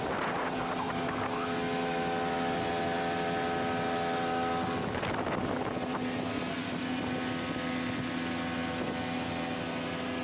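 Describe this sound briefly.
Small tour boat's engine running steadily under way, a constant drone with wind and water rush over it.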